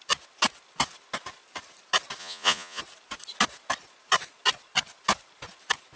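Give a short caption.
A forged carpenter's axe blade pressed down through hemp rope into a soft cedar board, cut after cut, each cut a sharp knock, in a rapid, fairly even run.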